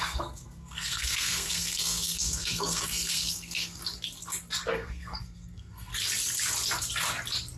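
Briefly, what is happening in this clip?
Water splashing and pouring in irregular bursts as a baby monkey is washed by hand, with water streaming and dripping off its fur onto a tiled floor.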